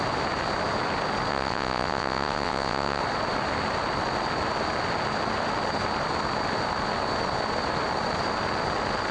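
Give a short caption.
Bixler V1 foam model plane's brushless electric motor and pusher propeller running steadily, heard from on board, with a high whine that wavers slightly in pitch over a constant rush of wind.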